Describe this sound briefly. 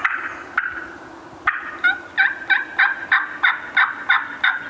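Wild turkey calling.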